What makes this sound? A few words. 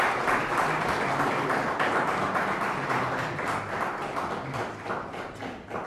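applause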